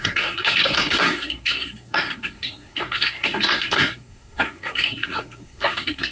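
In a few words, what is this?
keyboard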